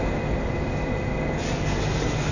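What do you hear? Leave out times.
Cabin sound of a Kawasaki-CRRC Qingdao Sifang CT251 metro train running in a tunnel and pulling into a station: a steady rumble with a thin, steady high whine.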